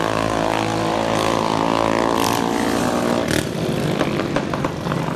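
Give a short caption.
Small gas minibike engines running and revving, the pitch rising and falling as the bikes speed up and slow down.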